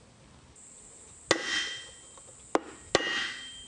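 Hammer blows driving a steel bearing race down into a boat-trailer hub: three strikes, the first and last loud and followed by a short metallic ring.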